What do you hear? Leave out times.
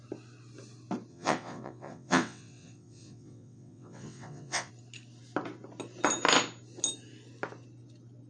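Steel puller jaws, nuts and bolts clinking and tapping together as a slide hammer's three-jaw puller attachment is taken apart by hand.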